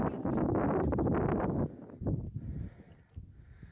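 Wind buffeting a phone's microphone, loud for about two seconds and then dropping away, leaving faint ticks.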